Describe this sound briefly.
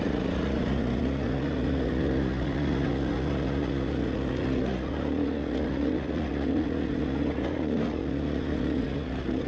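KTM 350 XCF-W dirt bike's single-cylinder four-stroke engine running through a full Akrapovic exhaust while being ridden.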